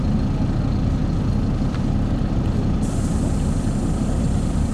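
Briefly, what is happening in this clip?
LiAZ-5292 low-floor city bus heard from on board while moving: a steady engine and drivetrain hum.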